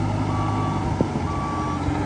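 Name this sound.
reversing alarm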